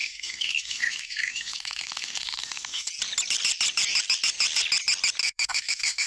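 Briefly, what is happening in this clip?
A dense, continuous chorus of swiftlet chirps and twitters, high-pitched and rapid. It is a swiftlet lure call, the track played from speakers on swiftlet houses to draw the birds in to nest.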